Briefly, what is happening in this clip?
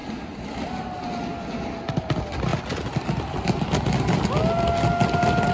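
Stadium pyrotechnics: long steady whistles from rising fireworks, about four, each dropping in pitch as it ends, over crowd noise.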